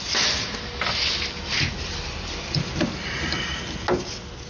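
Scattered metallic clicks and knocks of hand tools and bolts working on a bus engine's oil cooler, a handful of separate strikes with the sharpest about three and a half seconds in.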